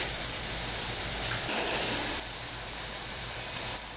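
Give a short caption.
Round turbine-style dashboard air vent of a Mercedes-AMG GT63 swivelled by hand, giving a few short mechanical clicks and slides, likened to a lock in a high-security vault. A steady low hum runs underneath.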